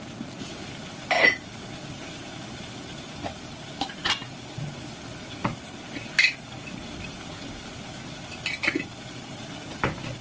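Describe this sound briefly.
Kitchen utensils and pots knocking and clinking now and then.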